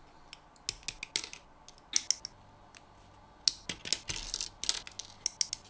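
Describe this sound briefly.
Small plastic model-kit parts being handled and pressed together by hand.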